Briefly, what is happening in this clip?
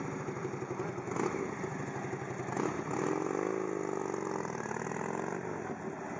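Harley-Davidson Ultra Classic Electra Glide's V-twin idling steadily, with a few sharp clicks.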